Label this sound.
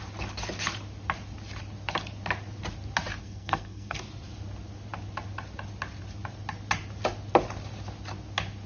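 chopsticks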